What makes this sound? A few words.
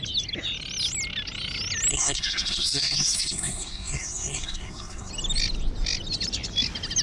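birds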